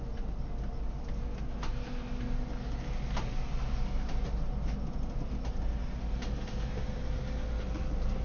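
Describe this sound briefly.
Solaris Urbino 18 IV articulated city bus driving, heard from the driver's cab: a deep steady rumble with a faint whine that wavers in pitch, and scattered sharp clicks and rattles.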